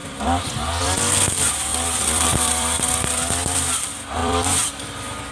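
Mitsubishi TU33 two-stroke brush cutter engine revving up and down as it cuts through grass, the pitch dropping briefly a few times, with scattered sharp ticks.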